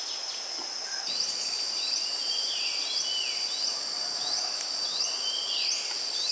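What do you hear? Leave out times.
Outdoor ambience: a steady high-pitched insect drone.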